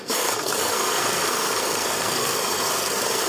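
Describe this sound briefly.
Pneumatic impact wrench hammering on a rusted fuel-tank strap bolt to break it free. It starts in short spurts.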